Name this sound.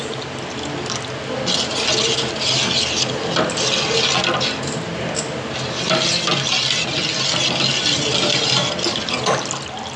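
stirring ladle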